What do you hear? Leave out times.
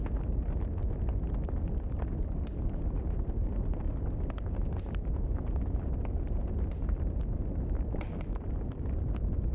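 Wood fire burning.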